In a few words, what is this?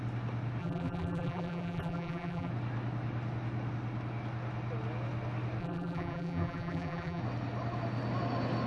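jet aircraft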